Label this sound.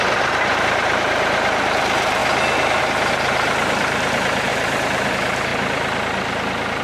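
backhoe engine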